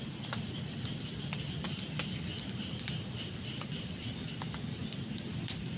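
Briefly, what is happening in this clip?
Night-time chorus of crickets: a steady high-pitched trill running on, over a low even rush. Scattered small clicks and crackles come through it.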